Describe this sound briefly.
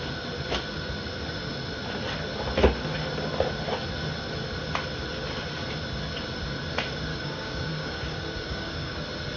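Off-screen handling of spice containers while seasoning.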